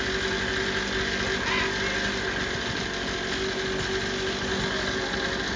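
Small engine of an Orion 27 mini dirt bike running steadily at a constant speed, with no revving.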